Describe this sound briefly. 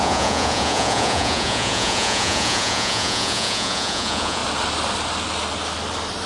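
Rain on a street, with a car driving past on the wet road.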